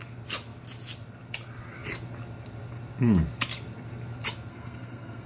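Close-miked eating sounds: a series of sharp mouth clicks and smacks while chewing, about six in all. A short falling vocal sound comes a little after three seconds in.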